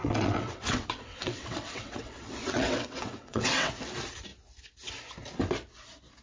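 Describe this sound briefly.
Cardboard box and packaging being opened and handled by hand: irregular rustles and scrapes with several sharp knocks.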